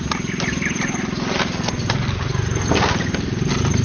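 Metal tongs clicking and tapping as fried meatballs are lifted and set onto a plate, a few sharp separate clicks. Underneath runs a steady low outdoor rumble and a thin high whine.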